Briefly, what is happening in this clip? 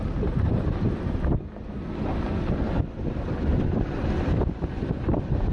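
Wind buffeting the microphone at a vehicle's side window, over the low rumble of the vehicle driving on a rough, rocky dirt track, with frequent knocks and jolts.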